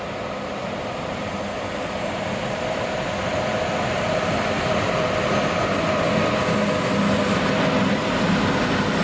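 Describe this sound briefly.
Passenger train rolling past on a near track.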